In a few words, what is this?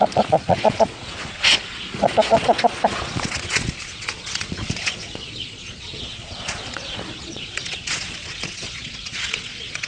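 chicken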